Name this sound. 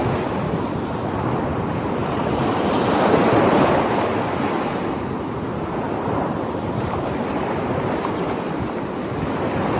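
ocean waves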